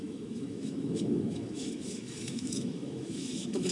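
A garden spade being worked into soil around plants, with faint, scattered scrapes and rustles of earth and leaves over a steady low background hum.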